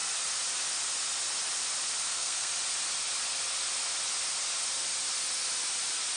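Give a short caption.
Jiangdong PowerWise 3500 generator's small single-cylinder engine running steadily, now keeping going after its carburetor was replaced.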